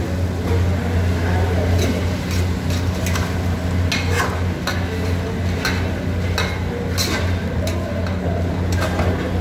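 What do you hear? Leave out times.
Metal ladle stirring vegetables in an aluminium pot, scraping and knocking against the sides in irregular clinks, over a steady low hum.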